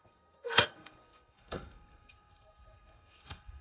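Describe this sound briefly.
Metal cookware clinking and clanking.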